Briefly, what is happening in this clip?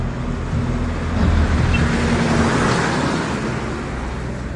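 A truck driving past close by with its engine running.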